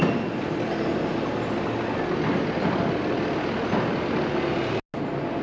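Kubota SVL compact track loader running, its engine and hydraulics a steady mechanical drone as it holds a bulk seed box up on its forks, with a thin high whine that stops just after the start. The sound cuts out suddenly for a moment near the end.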